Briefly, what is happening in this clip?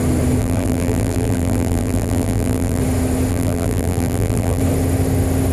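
Diamond DA40 TDI's diesel engine and propeller droning steadily, heard inside the cockpit, with one unchanging engine tone over a low hum, on final approach.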